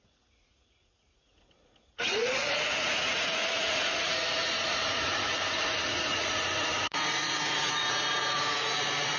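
Angle grinder with a cut-off disc starting up about two seconds in, its whine rising quickly as the motor comes up to speed, then cutting into a steel saw blade with a steady, harsh grinding noise. The sound breaks off for an instant about seven seconds in, then carries on.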